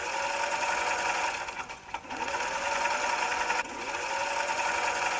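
Electric sewing machine stitching in short runs, its motor pitch rising as it speeds up at the start of each run.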